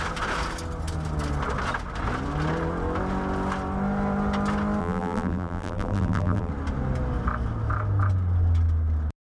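Mk2 Escort rally car's 2.0-litre Toyota engine, heard from inside the cabin, revving up and dropping back several times through the gears, with frequent knocks from the gravel underneath. Near the end the revs settle lower and steadier, and the sound cuts off suddenly.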